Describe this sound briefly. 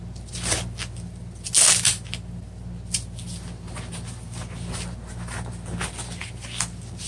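Hook-and-loop (Velcro) straps on protective pads being ripped open and pressed shut, with fabric rustling in between.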